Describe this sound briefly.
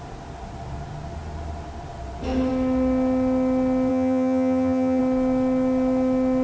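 Soft viola da gamba string stop of a Létourneau pipe organ.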